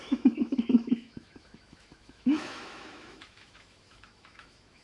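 A person laughs in short pulses at the start and lets out another breathy laugh about two and a half seconds in. Between and after, a cat crunches dry kibble from a plastic tray, a run of faint clicks.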